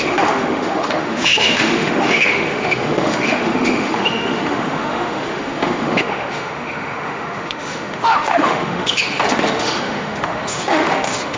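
Tennis rally on an outdoor hard court: sharp pops of racquets striking the ball and the ball bouncing, at irregular intervals, with voices in between.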